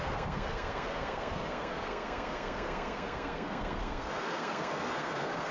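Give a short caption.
Fast-flowing river water rushing in a steady, even hiss.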